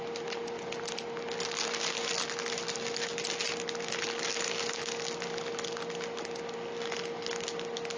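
Clear plastic zip bags being handled and turned over, crinkling in irregular quick crackles, over a faint steady hum.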